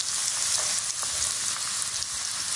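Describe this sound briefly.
Breadcrumb-coated potato balls deep-frying in hot sunflower oil on a low flame: a steady sizzle with fine crackling.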